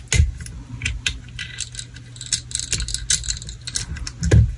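Small metal clicks and light rattling as the screw holding a universal fiber holder is undone and the holder lifted off a fusion splicer. A sharper click comes about a third of a second in and a dull knock near the end.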